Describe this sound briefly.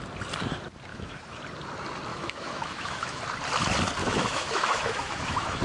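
Wind on the microphone with lake water washing against a concrete breakwater.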